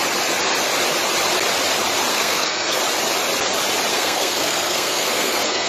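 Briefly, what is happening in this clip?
Floodwater rushing down a street in a torrent.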